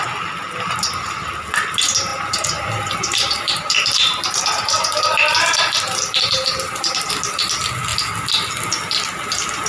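Sweet corn and potato tikki shallow-frying in hot oil on a flat griddle (tawa): a steady sizzle with many irregular small crackles and pops.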